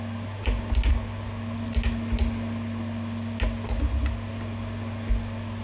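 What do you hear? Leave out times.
Computer mouse button clicks, about a dozen at irregular intervals and often in quick pairs, as control points are picked and dragged in CAD software. A faint steady electrical hum runs underneath.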